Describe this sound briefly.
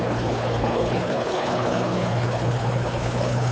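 BMW N55 turbocharged inline-six in a 2011 535i, straight-piped, idling steadily just after starting, now running smoothly with correct VANOS solenoids fitted: the misfire is gone.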